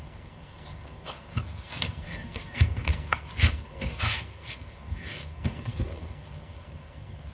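Hands working a large-eye needle and T-shirt yarn through a crocheted circle to weave in the yarn tail: soft rustling of the cotton fabric with a run of small clicks and scrapes in the middle, the sharpest about two and a half seconds in.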